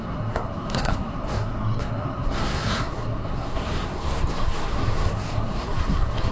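Paper napkin rustling and crinkling as it is handled, with scattered small crackles and one longer, louder rustle about two and a half seconds in.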